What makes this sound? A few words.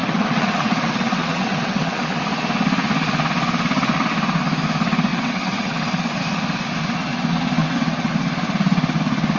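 helicopter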